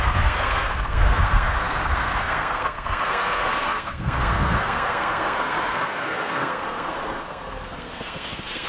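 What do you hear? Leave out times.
Skis hissing and scraping over soft snow on a downhill run, mixed with wind rushing over the microphone in gusty low rumbles.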